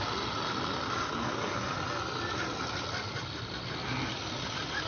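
Scale RC Mercedes-Benz Actros 4x4 tipper truck running as it drives slowly over dirt and leaves, a steady truck-engine-like sound with a faint whine.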